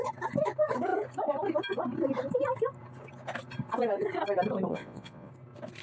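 People talking, mostly in the first half, over a steady low hum.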